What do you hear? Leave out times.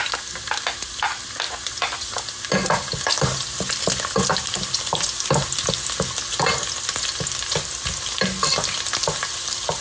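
Pork, garlic and onion frying in hot oil in a pot, sizzling, while a wooden spatula stirs them, knocking and scraping against the pot many times.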